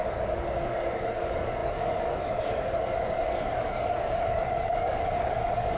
Taipei Bridge - in the MRT train